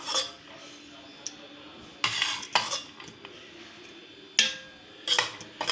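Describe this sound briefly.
A metal utensil scooping rice and scraping and clinking against steel cooking vessels as the rice is layered for dum biryani, in about five short bursts with quieter pauses between.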